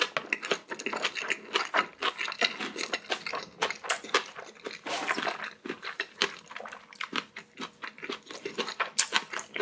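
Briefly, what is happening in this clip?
Close-miked eating sounds of a person chewing spicy bibimbap: rapid wet chewing and mouth clicks.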